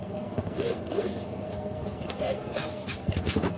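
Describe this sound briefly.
Carpentry handling sounds: many sharp knocks and clicks, some single and some in quick runs, as drawers on metal runners are pushed and wooden parts are handled. A steady background hum runs underneath.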